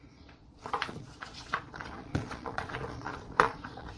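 Sliced onion half-rings being spread by hand across the bottom of a plastic container: soft irregular taps and rustles of onion against the plastic, starting about a second in, with one louder tap near the end.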